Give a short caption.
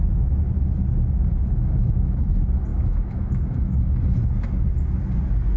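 Car driving slowly over a rough street: a steady, loud low rumble of road and engine noise.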